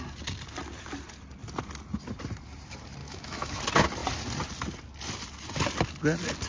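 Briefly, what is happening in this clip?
Plastic bags, candy wrappers and cardboard boxes crinkling, rustling and knocking as gloved hands sort through packaged Easter candy, with voices talking on and off over it.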